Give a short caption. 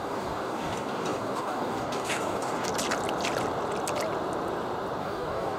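Thin wave wash running over flat wet sand and around pieces of driftwood.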